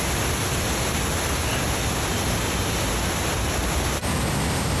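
Steady rushing roar of Niagara Falls' water, an even hiss-like noise with no pauses and a brief dip about four seconds in.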